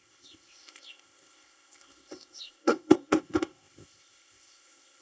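Coolant glugging out of a one-gallon plastic jug as it is poured into a Mazda MX-5's coolant bottle: four quick glugs a little past halfway through as air gulps back into the jug.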